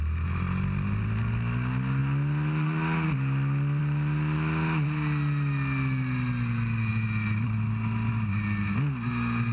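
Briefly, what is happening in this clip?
190cc pit bike's single-cylinder four-stroke engine at full race pace, revving up along the straights, dropping at each gear change and falling off under braking into corners.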